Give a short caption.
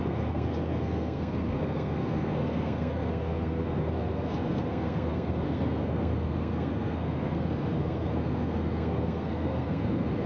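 Airliner cabin noise in cruise flight: the steady drone of the engines and rushing air, heavy at the low end, with a faint thin whine held on top.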